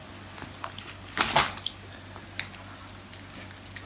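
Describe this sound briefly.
Dog chewing a piece of banana.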